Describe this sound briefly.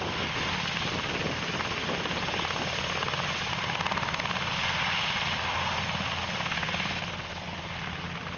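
Military helicopters running loudly.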